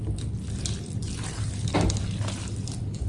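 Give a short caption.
Creamy spaghetti being tossed and stirred in a skillet with silicone-tipped tongs.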